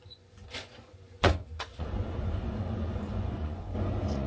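Two sharp knocks about one and a half seconds in, then a front-loading Bosch washing machine starts its cycle with a steady low hum as the drum begins to turn.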